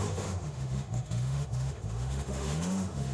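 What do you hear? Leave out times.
Lifted Mitsubishi L200 pickup's diesel engine revving hard under load on a rocky climb, its pitch rising and falling again and again.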